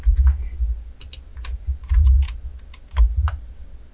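Computer keyboard and mouse clicks: a loose scatter of light, irregular key taps and clicks, some with a dull low thump, the sharpest a little after three seconds in.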